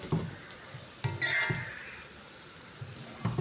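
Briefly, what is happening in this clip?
Spatula scraping and knocking against a kadai as shredded chapati with egg is tossed and stirred, in a dozen or so irregular strokes.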